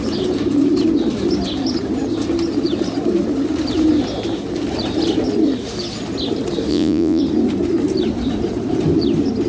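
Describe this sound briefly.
Pigeons cooing continuously in a steady low murmur, with many short high chirps of small birds over it.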